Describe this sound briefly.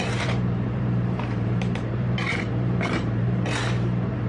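Metal spatulas chopping and scraping crushed ice on a steel cold plate.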